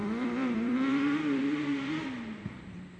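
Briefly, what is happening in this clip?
Dune buggy powered by a Suzuki GSX-R750 inline-four motorcycle engine, revving high with the pitch rising and falling again and again as the throttle is worked.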